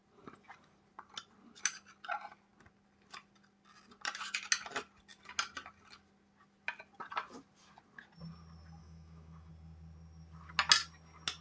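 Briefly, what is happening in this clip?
Screwdriver and headlamp parts clicking, clinking and scraping on a stone worktop as a motorcycle headlamp is taken apart.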